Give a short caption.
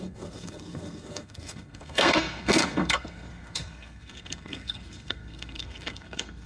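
Soft, scattered crinkling, scraping and ticking of metal tweezers and gloved fingers working a paper banknote over crumpled aluminium foil.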